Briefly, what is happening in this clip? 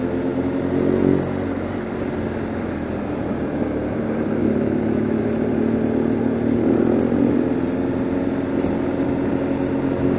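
BMW R1200 GS Adventure's boxer-twin engine running while the bike is ridden, its note rising and falling a few times with the throttle over steady road and wind noise.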